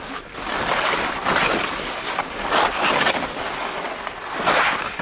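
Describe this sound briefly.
Wind rushing over a GoPro's microphone during a fast descent on snow.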